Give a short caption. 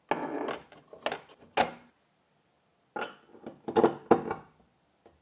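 Handling and screwdriver work on a power supply and its mounting bracket in an open-frame PC case. It comes as intermittent bursts of screw-turning scrapes and rubbing, broken by sharp clicks and taps of metal and plastic parts, with short quiet gaps between.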